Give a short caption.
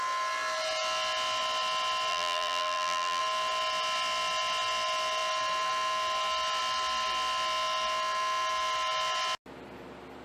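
Flywheel grinder resurfacing a Mazda 626 flywheel.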